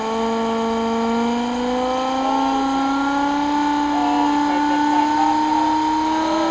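Homemade steam engine running under a blast of steam, a steady whine that climbs slowly in pitch as it speeds up, over a hiss of escaping steam.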